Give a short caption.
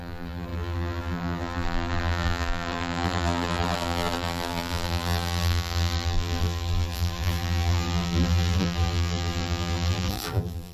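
A small hatchback drives up and pulls to a stop.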